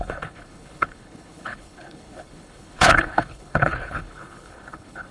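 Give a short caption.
Underwater knocks, clicks and scrapes of a speargun and diving gear, coming irregularly.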